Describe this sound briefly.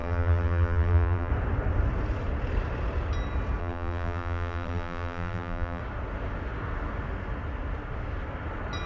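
Four CFM56 turbofans of an Airbus A340-300 at takeoff thrust during the takeoff roll: a steady jet roar with a deep rumble, growing gradually fainter as the aircraft rolls away.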